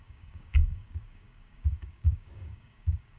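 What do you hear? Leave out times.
Typing on a computer keyboard and clicking a mouse, heard as irregular dull thumps with a few sharper clicks.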